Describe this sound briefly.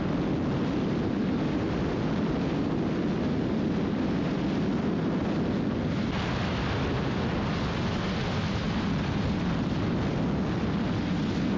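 Heavy wind rushing over the microphone at about 200–230 km/h, with the Kawasaki Z900's inline-four engine running steadily at high revs in sixth gear beneath it.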